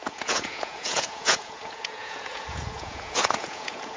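Footsteps on thin fresh snow over a gravel road: about five separate crunching steps, irregularly spaced, with a short low rumble about three seconds in.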